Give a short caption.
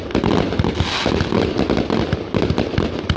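Fireworks display.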